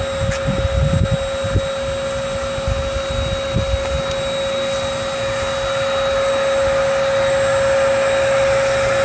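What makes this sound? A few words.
motor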